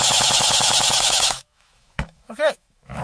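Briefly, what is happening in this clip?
Barra 400e battery-powered (AEG) BB rifle firing a full-auto burst of steel BBs.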